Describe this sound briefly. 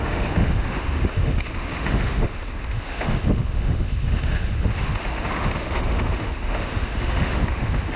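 Wind rushing over the microphone of a camera moving at mountain-bike speed, mixed with tyres rolling on a dirt trail and a few sharp knocks from bumps.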